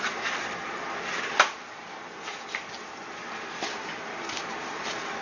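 Handling sounds at a kitchen cutting board: one sharp knock a little under one and a half seconds in, then a couple of lighter clicks, over steady kitchen background noise, as a paper towel is handled and wrapped around a fish's tail.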